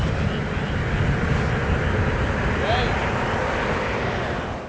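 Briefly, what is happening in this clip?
Steady rumble of a vehicle running.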